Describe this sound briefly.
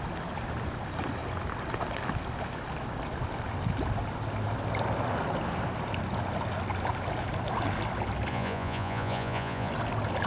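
Steady rush of shallow floodwater flowing across a street and around sandbags, with wind on the microphone adding a low rumble.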